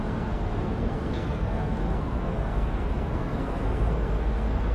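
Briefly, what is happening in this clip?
Steady rumble of road traffic and idling bus engines.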